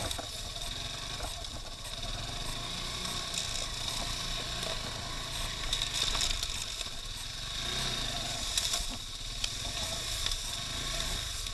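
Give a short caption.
Engine of a two-wheel-drive off-road motorcycle running during a ride, with uneven low rumbling throughout.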